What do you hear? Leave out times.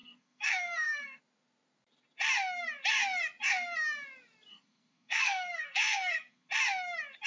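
Jackal calling.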